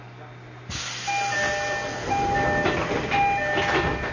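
Fujikyu 6000-series electric train (ex-JR East 205 series) at departure. A loud hiss of compressed air starts suddenly about a second in, while a two-note door-closing chime sounds three times, about once a second.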